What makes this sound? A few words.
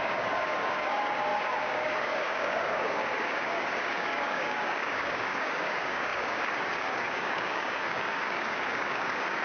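applause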